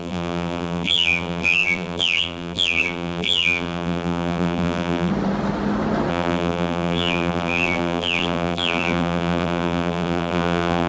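A small bird chirping in short, quick, falling chirps: a run of five about a second in, and four more near the end, over a steady background hiss that grows louder partway through.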